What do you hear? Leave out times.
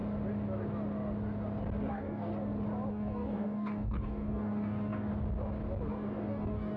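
Steady machinery hum with a noisy background and indistinct voices.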